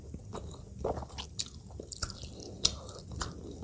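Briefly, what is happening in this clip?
Close-miked chewing of rice and pabda fish curry, with many irregular sharp clicks and smacks.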